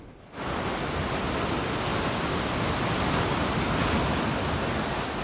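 Ocean surf breaking and washing over a rocky shoreline. A muffled rush cuts off abruptly under half a second in, and a loud, steady hiss of breaking whitewater follows.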